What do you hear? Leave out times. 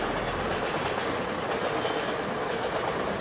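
A WDG-4 diesel locomotive passes close by.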